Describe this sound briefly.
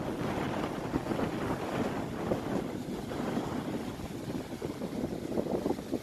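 Wind buffeting the microphone in uneven gusts, over the steady wash of surf breaking on the beach.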